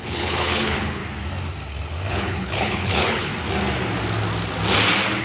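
Monster truck engine revving hard in repeated surges as the truck drives and climbs over crushed cars, the loudest surge coming as it launches up over them near the end.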